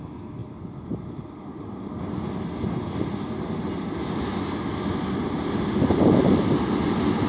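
Freight train headed by a four-section set of 2ES5K Ermak electric locomotives approaching across a steel truss bridge, its noise growing steadily louder from about one and a half seconds in.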